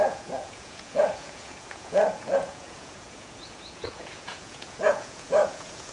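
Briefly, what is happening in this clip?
A dog barking: about ten short barks in groups of two or three.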